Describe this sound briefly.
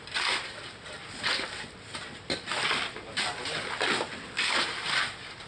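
Shovels scraping and scooping concrete mix off gravelly ground into buckets.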